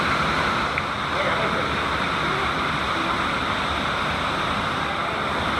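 Steady, muffled rush of moving water heard with the camera submerged in an aquarium tank.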